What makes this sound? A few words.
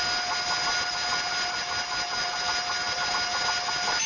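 radial arm saw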